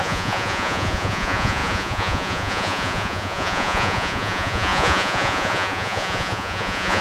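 Choppy seawater washing and slapping against a moored fishing platform in uneven swishes that swell and ease every second or two, with wind rumbling on the microphone.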